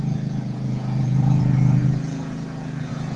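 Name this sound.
lawn tractor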